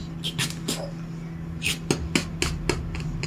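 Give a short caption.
Cardboard jigsaw puzzle pieces clicking and tapping as a hand picks them up and presses them into place on a puzzle board.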